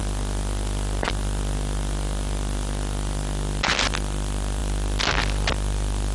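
Steady electrical hum through a PA system, broken by sharp knocks and rubbing from a handheld microphone being handled: a double click after about a second and a half, then two short bursts of knocks around three and a half and five seconds in.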